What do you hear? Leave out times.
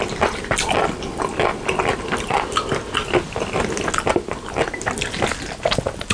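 Close-miked eating of carbonara Buldak stir-fried instant noodles: wet chewing, lip smacks and slurps in irregular bursts.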